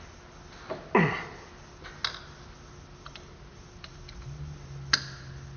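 Sparse light clicks and taps of metal parts being handled and fitted at a car's front steering knuckle and wheel hub. About a second in comes a brief, louder sound that falls sharply in pitch. A low steady hum comes in near the end.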